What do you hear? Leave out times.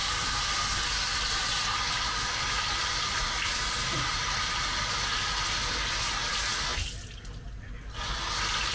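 Water running from a kitchen tap into a sink as the sink is rinsed clean.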